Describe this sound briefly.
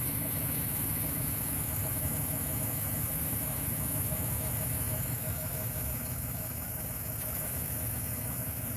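Pickup truck dashboard chime beeping repeatedly.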